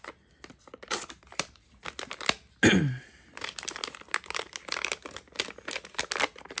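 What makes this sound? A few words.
plastic packaging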